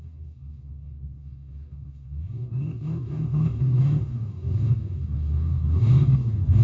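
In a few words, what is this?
car engine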